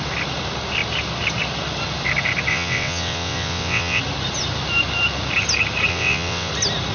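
Small birds calling with short chirps and quick high whistled notes, over a steady high-pitched insect trill that breaks off briefly now and then.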